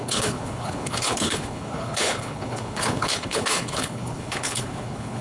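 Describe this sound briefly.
Hand rivet gun working aircraft rivets through a bracket into a kayak hull: irregular sharp clacks from the tool's squeezing strokes, some single and some in quick runs of several.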